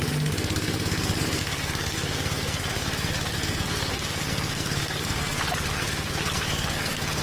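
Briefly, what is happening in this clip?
Small electric motor whirring steadily as it belt-drives a miniature water pump, with water spraying and splashing into the model paddy.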